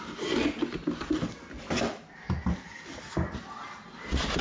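Cardboard helmet box being handled: scattered scrapes and light knocks of its flaps and inner cardboard dividers as the bagged helmet is lifted out, quieter through the middle and busier again near the end.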